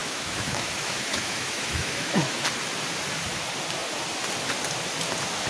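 Steady rushing hiss of a nearby waterfall, with a few faint clicks scattered through it.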